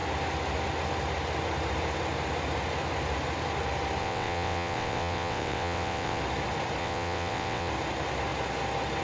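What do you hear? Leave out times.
Diesel railcars idling at a standstill, the engines of a KiHa 47 local train and a HOT7000 Super Hakuto unit: a steady low engine rumble with a constant hum over it.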